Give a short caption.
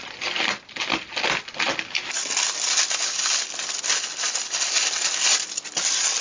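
Plastic packaging crinkling and rustling as it is handled and pulled open.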